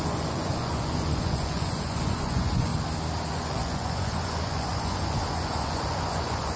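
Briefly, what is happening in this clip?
Steady high-pitched insect chirring over a low, even rumble.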